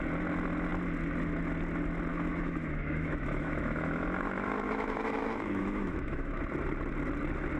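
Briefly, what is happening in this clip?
Off-road motorcycle engine running steadily while riding a dirt trail.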